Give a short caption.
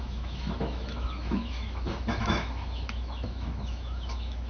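Water splashing and dripping softly as clumps of sea grapes are swished and lifted out of a basin of water by hand.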